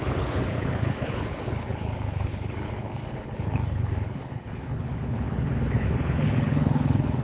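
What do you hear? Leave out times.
Honda BeAT Street 110cc scooter's single-cylinder engine running steadily under way, heard from a phone mounted on the scooter, with road noise; the engine note rises and falls with the throttle.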